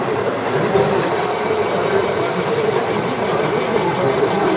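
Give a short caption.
LEGO motors and gear trains running steadily, with a continuous mechanical whir and clatter as the haunted house's motorised doors swing open.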